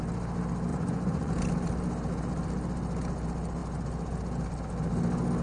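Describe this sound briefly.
Engine of a vintage Singer car running steadily as it drives along, with a low, even engine note under a haze of tyre and road noise.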